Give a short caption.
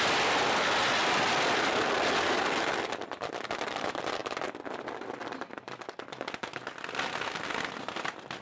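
Firecrackers going off without a break in a dense, rapid crackle.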